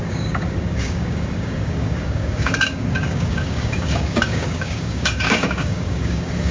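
Metal spatula clanking and scraping against a steel wok while stir-frying noodles, with a few sharp strikes, the loudest about two-thirds of the way in. A steady low rumble runs underneath.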